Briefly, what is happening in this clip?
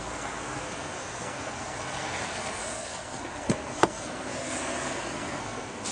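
A pickup's driver door unlatching and swinging open.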